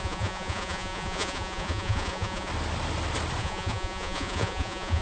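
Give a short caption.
An engine runs steadily with a low hum under a constant noise.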